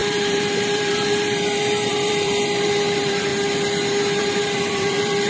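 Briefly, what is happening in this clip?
Krisbow portable car vacuum cleaner, powered from the cigarette-lighter socket, running with a steady high whine as its flat nozzle is worked over carpeted floor mats.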